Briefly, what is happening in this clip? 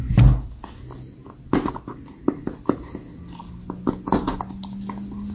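A sealed box of baseball cards being opened by hand.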